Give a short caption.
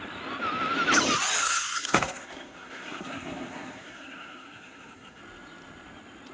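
Electric RC truck driving fast on gravel.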